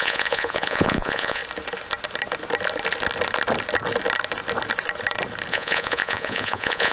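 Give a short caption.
Heavy downpour.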